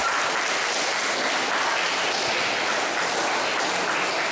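Audience applauding, a steady clatter of many hands clapping.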